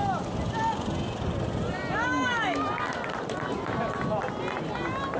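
Soccer players and spectators shouting short calls across the field, the loudest about two seconds in. A quick run of sharp clicks comes in the middle, over steady outdoor noise.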